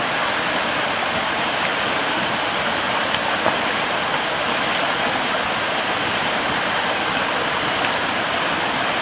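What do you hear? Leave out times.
A river flowing steadily close by, a constant rushing water sound.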